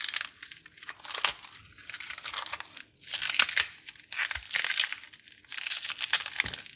Wet Crunching 2
Wet crunching sounds of a bell pepper. Could be used for a zombie eating brains, or maybe some fast growing vines in a cave. Or perhaps stepping on some wet earth. Slightly echo room. Endless opportunities.
Recorded on a Blue Yeti Microphone. Background noise removal.
chew, pepper, eat, interior, zombie, crunch, apple, vines, bell, bite, grow, munch, wet